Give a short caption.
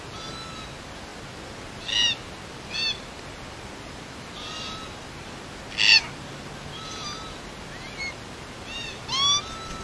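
Red-tailed black cockatoos calling.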